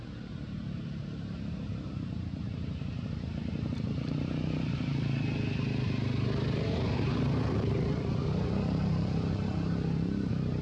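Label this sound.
vehicle engine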